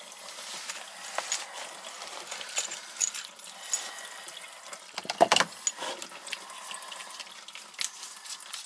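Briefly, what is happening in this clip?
Clicks and knocks of a PVC pipe cutter being worked on a PVC condensate drain line.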